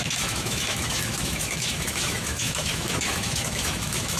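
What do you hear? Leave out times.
Heavy storm rain pelting a metal patio table and the garden around it, a dense patter of sharp hits over a steady hiss.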